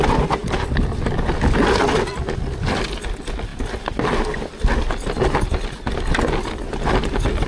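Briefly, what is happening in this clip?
Mountain bike running down a rocky trail, recorded on the bike rider's action camera: tyres, frame and drivetrain rattle and clatter constantly over rocks.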